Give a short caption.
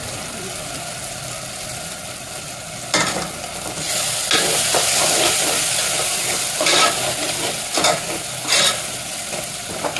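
Onion-tomato masala sizzling as it fries in an aluminium pressure-cooker pot, with a steel spoon stirring and scraping it and clinking against the pot.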